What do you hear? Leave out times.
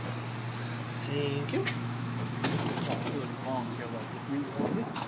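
Steady low hum of a stopped light rail car standing at a station with its doors open, with a few scattered clicks.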